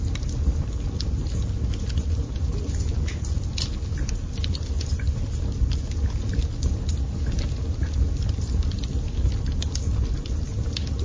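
Wood fire burning in a fireplace: a steady low rumble of flames with frequent, irregular sharp crackles and pops from the burning logs.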